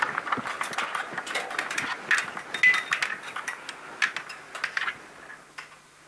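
Small clicks and rustling of hands working a manual-release cable and a short piece of its sheath, with the loudest click about two and a half seconds in. The handling dies away about four and a half seconds in.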